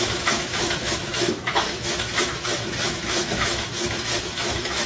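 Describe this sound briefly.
White cabbage rubbed fast up and down a flat hand grater, a faint continuous run of rasping scrapes. The scraping stops for a moment several times.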